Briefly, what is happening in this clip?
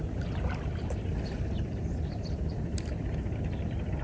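Steady low rumble of harbour-shore ambience, with faint small ticks and water sounds above it.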